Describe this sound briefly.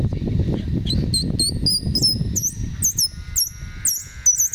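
Forest insects calling.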